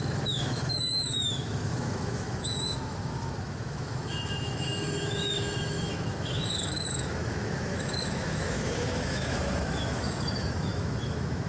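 Street traffic, motorcycles and scooters running, under a string of short, high chirps and whistles that glide up and down, with one steady high tone held for about two seconds midway.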